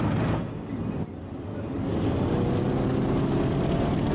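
Road traffic, cars and other vehicles running past, with a short high squeal about half a second in. The noise drops briefly about a second in, then builds up again.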